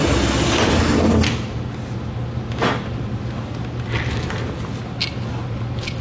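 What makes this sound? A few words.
rivet gun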